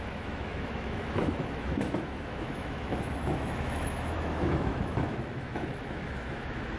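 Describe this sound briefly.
Rear-loading garbage truck running at the kerb, with irregular clunks and rattles as wheelie bins are hooked onto its rear lifter and tipped, over a steady rumble of engine and passing traffic.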